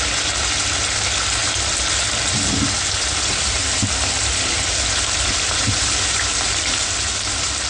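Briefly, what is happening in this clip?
Salt-marinated chicken pieces frying in hot oil in a kadai.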